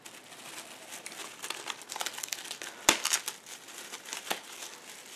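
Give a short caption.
Handling and sorting a bundle of Cardfight!! Vanguard trading cards.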